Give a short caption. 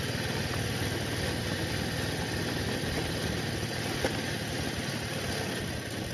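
Motorcycle engine running at a steady, even speed while riding along a dirt road, a constant low hum under a haze of wind and tyre noise.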